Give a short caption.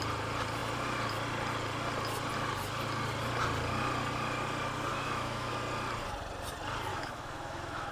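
Motorcycle engine running steadily under way on a rough dirt road.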